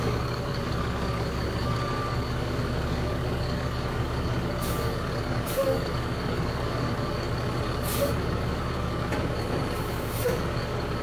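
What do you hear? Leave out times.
Caterpillar C7 7.2-litre inline-six turbo diesel of a Ford F750 truck starts up and settles into a steady idle. Short hisses of air from the air-brake system come several times.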